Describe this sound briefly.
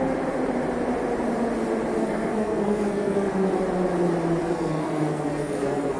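Metro train running in the station tunnel.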